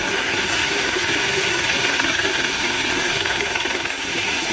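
Composite FX XE-series single-seat helicopter in low flight, its engine and rotor running steadily as heard from the pilot's seat, a constant drone with a steady high whine.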